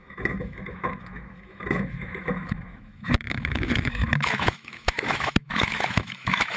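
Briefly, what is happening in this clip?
The camera's own sound from a single sculling boat under way: water rushing and splashing against the hull, in uneven surges with clicks.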